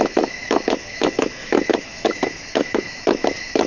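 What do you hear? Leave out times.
Night insects trilling steadily.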